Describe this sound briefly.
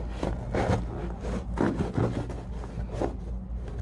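Packaging being handled during an unboxing: irregular scraping and rubbing with scattered knocks.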